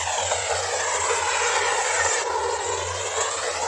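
Steady rushing noise of strong wind over open water, with no distinct events.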